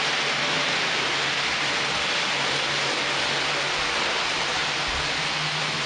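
Model passenger train rolling past on the layout's track: a steady rushing hiss of wheels on rail with a faint low hum underneath.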